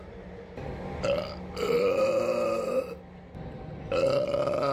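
A man burping loudly: a short burp about a second in, a long drawn-out burp right after it, and another long burp starting near the end.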